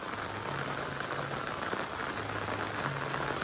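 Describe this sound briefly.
Steady rain falling, an even hiss of drops that grows a little louder.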